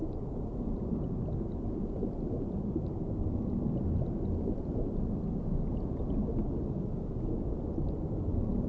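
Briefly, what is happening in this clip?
Underwater ambience: a low, muffled rumble of water that swells and eases slowly, with a few faint ticks scattered over it.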